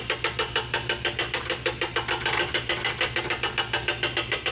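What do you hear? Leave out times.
Hand-cranked winch on a duct jack ratcheting as it is wound.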